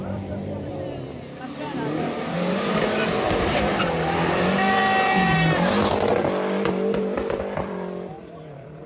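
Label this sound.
rally car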